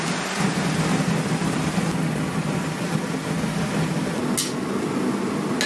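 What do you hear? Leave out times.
Hand hammer striking red-hot W2 carbon steel on an anvil while forging a chef knife blade.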